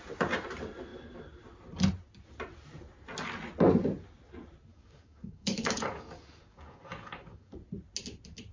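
Metal engine parts being handled and set down on a plywood workbench: scattered clunks and clicks, the loudest a sharp knock about three and a half seconds in.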